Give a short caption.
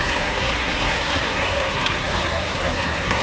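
Steady vehicle and machinery noise with a faint steady whine.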